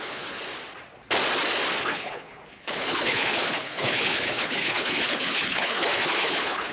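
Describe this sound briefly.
Machine-gun fire in long bursts with brief lulls between them.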